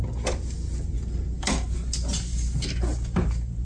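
A handful of short, soft knocks and clicks at irregular spacing, about six in all, over a low steady hum.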